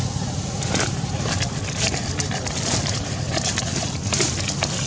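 Outdoor ambience: a steady low rumble with many scattered short crackles and clicks.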